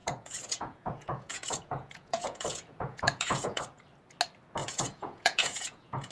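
Soaked figs being put one by one into a stainless-steel mixer-grinder jar: a string of irregular knocks and clinks against the steel.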